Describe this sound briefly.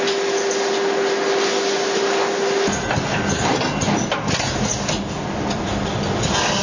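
Muller Martini SigmaBinder perfect-binding machinery running.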